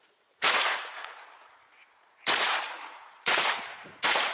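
Four shotgun shots: one about half a second in, then three in quick succession in the second half, each trailing off in a short echo.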